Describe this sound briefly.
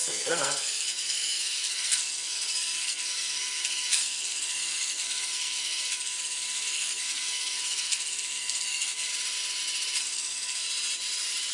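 Small servo gears in an E-flite Delta Ray One's wings cycling the elevons up and down while the GPS module searches for satellites: a faint mechanical gear chatter, broken by three short knocks as the foam plane is handled.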